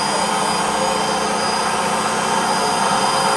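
Mercedes diesel engine of a 1985 Plaxton Mini Supreme coach running steadily as the coach moves slowly off, growing slightly louder.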